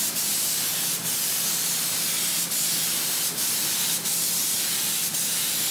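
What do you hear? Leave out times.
Paint being sprayed.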